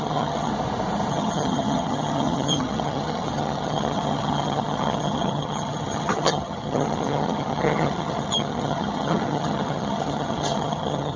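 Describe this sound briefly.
Semi truck's engine running, heard from inside the cab as the truck rolls slowly across a parking lot, with scattered clicks and rattles.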